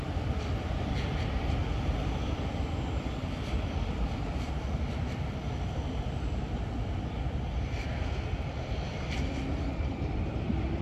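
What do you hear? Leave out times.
Semi truck's diesel engine running with a heavy, steady low rumble as the tractor-trailer pulls slowly by.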